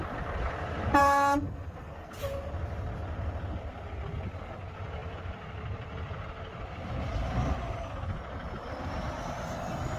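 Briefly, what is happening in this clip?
2006 International 9200i day cab truck tractor's diesel engine running steadily as the truck drives around.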